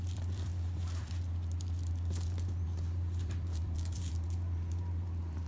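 A hand rubbing and smoothing a cloth, giving a scattered run of short scratchy rustles and light ticks, over a steady low hum.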